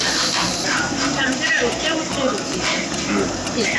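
Restaurant din: voices chattering, broken by several short clicks and clinks of metal tongs and tableware.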